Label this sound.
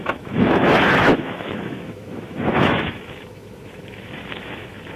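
wind noise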